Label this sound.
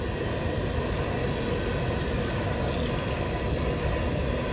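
freight train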